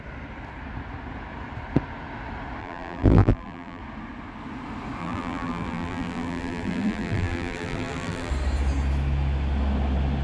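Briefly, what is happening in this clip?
Cologne Stadtbahn line 4 train approaching the platform, its rumble growing steadily louder.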